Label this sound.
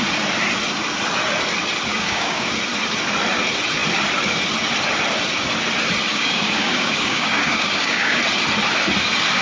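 model steam locomotive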